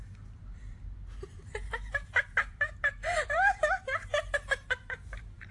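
A person giggling in a quick run of short bursts, starting about one and a half seconds in and dying away before the end.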